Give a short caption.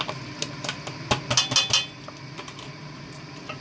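A spoon stirring chicken in a large metal cooking pot, with scattered clinks and scrapes against the pot.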